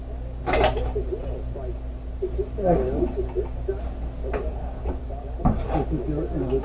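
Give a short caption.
Small metal hardware clinking and rattling as parts are picked through by hand.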